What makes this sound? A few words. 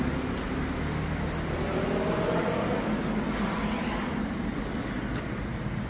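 traffic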